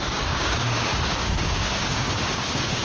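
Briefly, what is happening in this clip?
Steady rain falling, an even hiss.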